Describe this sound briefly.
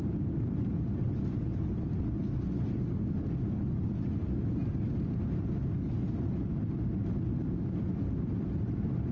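Cabin noise of a Boeing 787-8 on its takeoff run: a loud, steady low roar from the engines at takeoff power and the wheels on the runway, carrying on through liftoff.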